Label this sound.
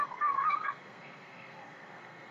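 bird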